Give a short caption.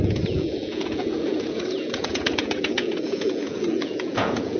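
A large flock of domestic pigeons cooing together in a dense, steady chorus, with scattered wing flaps and clicks.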